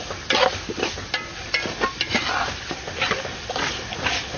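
Metal spatula stirring and scraping a spice paste frying in oil in an aluminium pot: a steady sizzle broken by repeated sharp scrapes of metal against the pot.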